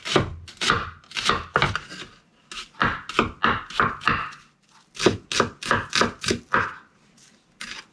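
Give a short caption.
Chef's knife chopping garlic and onion on a wooden cutting board.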